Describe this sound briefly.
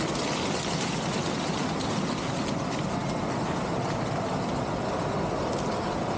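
Claas Lexion 8800 combine harvester running steadily while harvesting maize with its corn header: a dense, even drone of engine and machinery.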